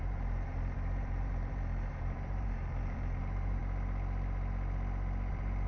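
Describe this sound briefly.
2021 Yanmar SA24 compact tractor's diesel engine running steadily at idle.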